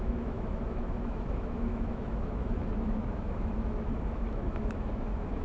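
Steady outdoor background noise with a low, even hum running under it. A single light click sounds about five seconds in, from the plastic spice container being handled.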